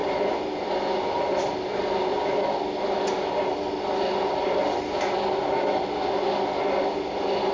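Steady mechanical hum from operating-room equipment, with a few faint clicks.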